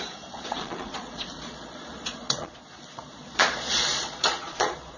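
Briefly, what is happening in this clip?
Stainless steel pot handled and set down on a gas stove's grate: a run of metal knocks and short scrapes.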